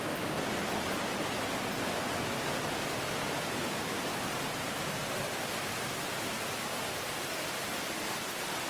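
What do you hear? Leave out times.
Mountain torrent rushing and churning over boulders through a narrow rock gorge.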